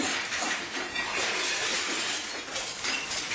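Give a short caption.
A room fire burning fully involved, crackling with a steady rush and many sharp snaps and pops.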